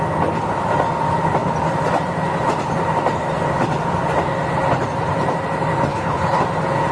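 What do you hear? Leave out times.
KiHa 40 diesel railcar running steadily at speed: a constant engine drone with a few held tones, and the wheels clicking over rail joints.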